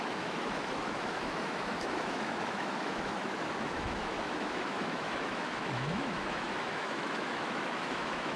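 Shallow mountain stream rushing steadily over rocks in a riffle.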